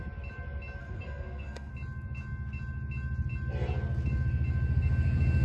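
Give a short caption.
Railroad crossing bells ringing steadily while an Amtrak passenger train approaches with a rumble that grows louder.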